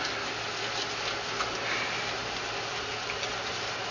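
Water running steadily from a bathtub sprayer hose onto the tub floor.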